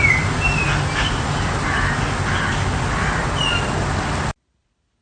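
Outdoor background noise with a steady low rumble and a few short, high bird chirps; it cuts off suddenly about three-quarters of the way through, leaving silence.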